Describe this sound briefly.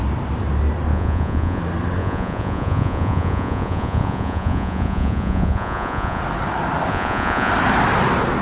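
City street traffic.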